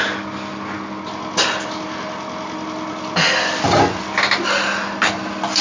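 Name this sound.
water tap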